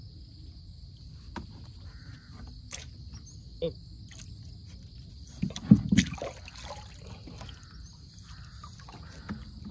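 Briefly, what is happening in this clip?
Insects trilling steadily in two high-pitched bands. Scattered clicks and knocks sound over them.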